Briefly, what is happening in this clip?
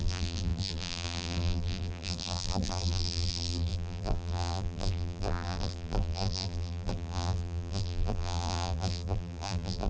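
Ballpoint pen writing kanji on paper, faint.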